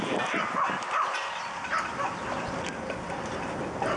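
A dog giving a few short barks in the first second or so, then quieter.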